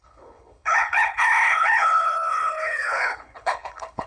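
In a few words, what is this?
rooster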